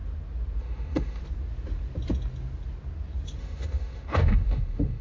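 A few light clicks, then one loud thump about four and a half seconds in with smaller knocks after it, over a low steady rumble.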